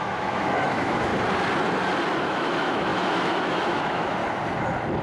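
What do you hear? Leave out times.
Tsukuba Express electric train passing through a station at speed without stopping.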